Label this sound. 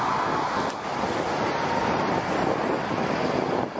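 truck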